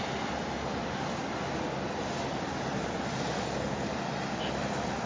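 Steady wind noise on the microphone and water noise, with a low steady hum underneath.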